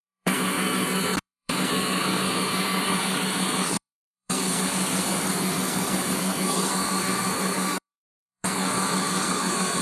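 Fire engine's engine running steadily at the pump, a loud continuous drone with no speech. The sound cuts out abruptly to silence three times.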